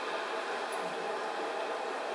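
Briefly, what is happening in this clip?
Steady mechanical hum with several held tones over a noisy hiss, unchanging in level throughout.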